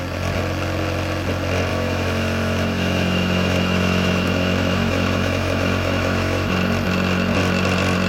Sound effects > Objects / House appliances
MACHAppl-Samsung Galaxy Smartphone, CU Bodum Bistro Electric Milk Frother, Start, Run, Stop Nicholas Judy TDC
A Bodum bistro electric milk frother starting, running and stopping.
electric, milk-frother, Phone-recording, run, start, stop